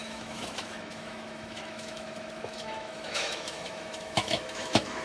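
A vertical hydraulic baler's motor and pump running with a steady hum. A few sharp knocks come about four and a half seconds in.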